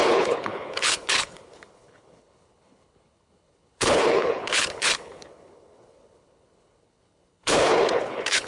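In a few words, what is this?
shotgun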